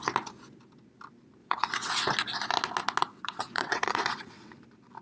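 Paper crackling and rustling as the pages of a hardcover picture book are handled and turned, with small sharp clicks. It comes in patches, the longest in the middle.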